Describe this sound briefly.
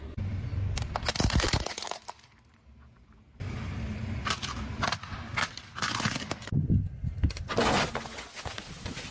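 A car tyre rolling over and crushing objects in a run of separate takes, with many sharp cracks and crunches.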